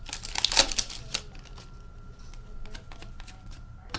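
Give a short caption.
Foil hockey card packs being torn open and their wrappers crinkled, in several separate bursts of tearing and rustling with quieter card handling in between.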